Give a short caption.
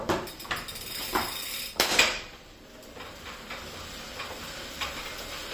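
Wahoo KICKR Core direct-drive smart trainer whirring steadily as a bike is pedalled on it.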